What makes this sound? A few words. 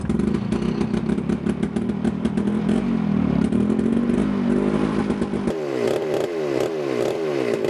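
chainsaw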